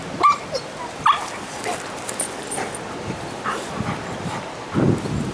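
A White Shepherd and an Australian Kelpie puppy play-fighting. Two short, sharp, high-pitched yelps come about a second apart near the start, followed by scattered small sounds and a lower, softer sound about four and a half seconds in.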